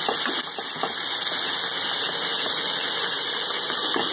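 Fish and vegetable stir-fry sizzling in a nonstick frying pan, a steady hiss from a little water just added to the hot pan to keep the curry from burning, with a few light clicks from the wooden spatula against the pan in the first second or so.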